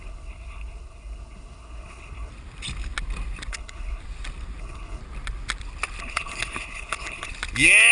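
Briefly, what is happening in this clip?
Low wind and water noise around a kayak.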